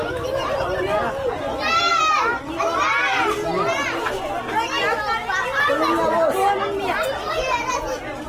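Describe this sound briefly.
A crowd of children chattering and calling out over one another.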